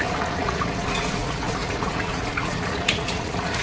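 Curry gravy bubbling as it simmers in a kadhai on the gas flame, with a few small pops and clicks.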